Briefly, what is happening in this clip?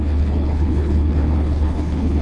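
Inside a JR Central 313 series electric train running between stations.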